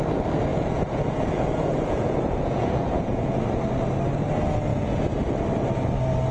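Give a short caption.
Arctic Cat Jag 440 Deluxe snowmobile's two-stroke engine running steadily under way, its pitch drifting only a little.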